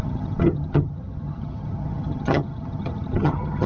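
Steady low hum of an idling car, heard from inside the cabin, with a few short clicks and knocks, the loudest about two and a half and three and a half seconds in.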